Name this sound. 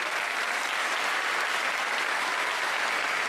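audience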